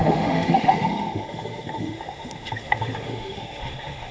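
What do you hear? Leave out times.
Scuba regulator exhalation bubbles heard underwater.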